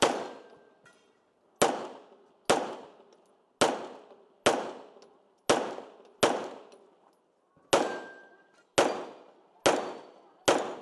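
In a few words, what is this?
pistol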